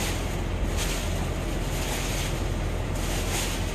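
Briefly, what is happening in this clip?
Steady background noise of a large workshop hall, a low hum under a rushing hiss.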